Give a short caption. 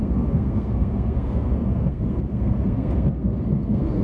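Interior running noise of a Nottingham Express Transit Bombardier Incentro tram moving along the line: a steady rumble of wheels on rail.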